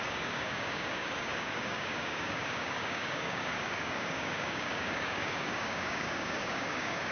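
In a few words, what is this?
waterfall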